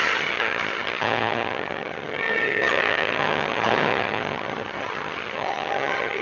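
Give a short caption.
Ice hockey play in an echoing arena.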